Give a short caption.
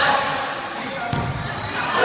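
A basketball dribbled on a sports hall floor, a series of irregular bounces, under children's voices and laughter.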